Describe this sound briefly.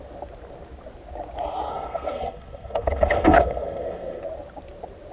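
Muffled water noise heard through an underwater action-camera housing as a diver moves.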